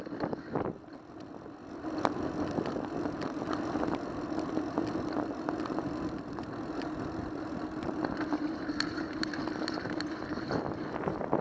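Riding noise picked up by a bicycle-mounted camera while cycling along a city street: wind on the microphone, tyre noise and small rattling clicks. A steady hum sets in about two seconds in and carries on to the end.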